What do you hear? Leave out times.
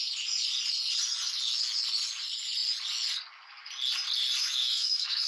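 Small hand-held electric angle grinder grinding a steel blade, a harsh hissing scrape that breaks off briefly a few times.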